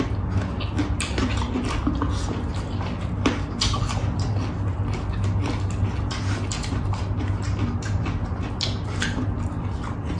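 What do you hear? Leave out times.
Close-miked eating sounds of two people eating fried chicken and rice with their hands: chewing, lip smacking and small wet clicks in a steady stream, over a steady low hum.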